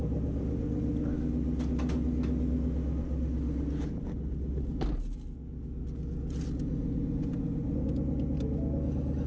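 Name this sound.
car engine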